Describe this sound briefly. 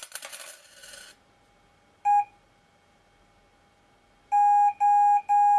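Morse-style beeps from an Arduino microcontroller's mini speaker, one buzzy pitch keyed in short and long tones: three short beeps, a single short one.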